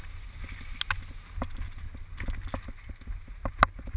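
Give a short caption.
Mountain bike ridden fast down a rough dirt forest trail, heard from a camera mounted on the rider.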